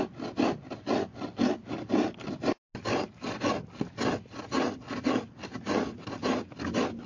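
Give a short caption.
Fresh coconut being grated by hand.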